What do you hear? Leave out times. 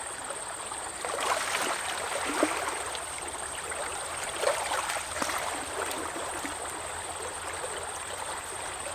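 A small stream running over shallow riffles.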